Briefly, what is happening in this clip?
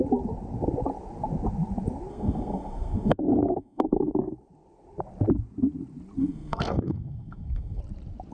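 Muffled underwater sound of a fast-flowing river stream, picked up by a submerged GoPro in its waterproof housing: a low, steady rushing and gurgling of the current with occasional sharp knocks.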